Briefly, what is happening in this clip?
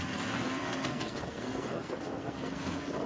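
Engine of a safari vehicle running steadily under a rushing noise, with a faint low hum that wavers in pitch.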